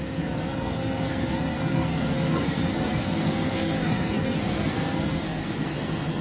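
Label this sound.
lathe spindle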